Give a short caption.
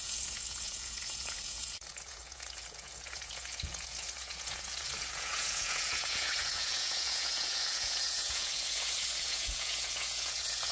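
Food sizzling in hot oil.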